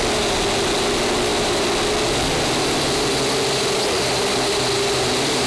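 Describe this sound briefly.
Small quadcopter drone's motors and propellers whining, heard close up from its own onboard camera. The steady buzz drifts slightly up and down in pitch as the drone manoeuvres.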